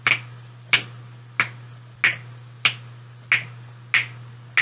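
A person snapping their fingers in a steady rhythm, eight crisp snaps about one and a half a second, over a faint steady low hum.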